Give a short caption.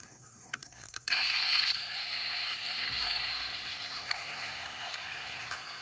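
A few sharp plastic clicks.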